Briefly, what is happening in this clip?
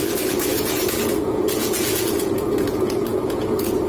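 Plastic instant-noodle seasoning sachet crinkling and being torn open in irregular crackly rustles, over a steady low hum.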